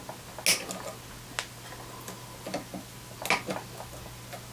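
Side cutters snipping through the wire leads of an old capacitor: two sharp snaps about three seconds apart, with a few faint clicks of the tool between them.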